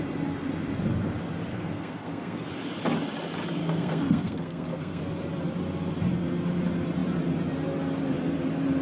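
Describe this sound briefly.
Log loader's diesel engine running steadily as it handles logs.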